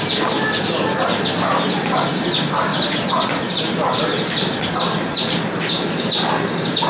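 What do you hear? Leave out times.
Chicks peeping in a fast, continuous run of short high notes, with hens clucking now and then.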